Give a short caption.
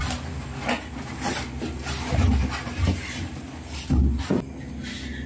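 Unpacking and handling noise: a camera-mirror housing and its foam packing being pulled from a cardboard box and handled, with rubbing and four or five dull knocks.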